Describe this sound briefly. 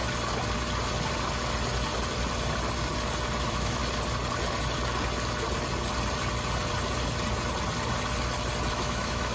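Koi pond's pump and water flow: a steady mechanical hum under running, churning water.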